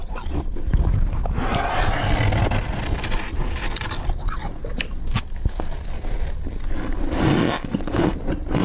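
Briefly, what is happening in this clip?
Freezer frost being scraped by hand from the walls of a chest freezer and crunched between the teeth: a constant crisp crackling and crunching.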